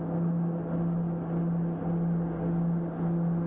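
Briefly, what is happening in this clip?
Cockpit of a Let L-410 UVP-E20 at takeoff power: its two Walter M601E turboprop engines and propellers give a loud, steady drone through the takeoff roll and lift-off.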